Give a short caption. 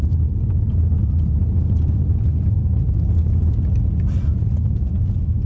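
Loud, steady low rumble of a road vehicle in motion.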